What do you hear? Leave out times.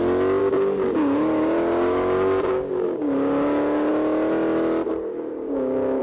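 Car engine accelerating hard through the gears. Its pitch climbs.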